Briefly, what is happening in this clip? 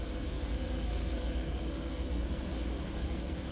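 Steady low background hum, unchanging throughout, with a faint steady higher tone above it.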